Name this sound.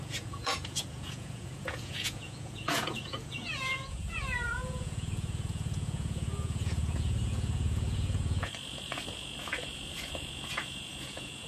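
animal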